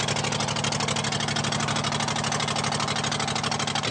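Diesel engine of an old passenger boat running steadily, a fast, even pulsing over a steady low hum.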